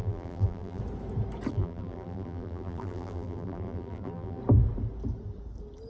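Canoe being paddled on a river: a steady low rumble with small irregular knocks, and one louder knock about two-thirds of the way in.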